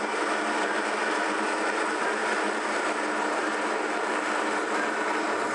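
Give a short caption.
Marvel metal-cutting band saw running under power feed, its blade cutting through a metal bar: a steady whine over a rasping hiss.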